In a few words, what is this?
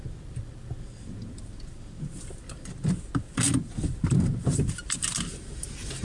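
car keys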